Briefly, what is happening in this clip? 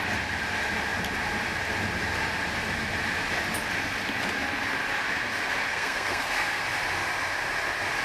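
Steady running noise of a moving passenger train, heard inside a 156A first-class coach: a constant rush of wheels on rail and air.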